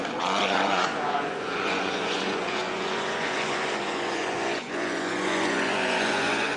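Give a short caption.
Several Racer 250 class autocross buggies with small 250 cc engines racing together, their engines revving up and down over one another as they pass.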